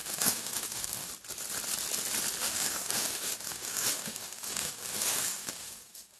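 Thin clear plastic bag crinkling and rustling as it is pulled open and off a stack of plastic meal-prep containers, dying away near the end.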